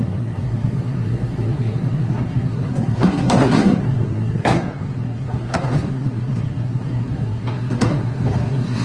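Sheet-metal bottom panels of a refrigerated display case being slid and set back into place, giving scattered scrapes and knocks, over the steady hum of the case's running evaporator fans.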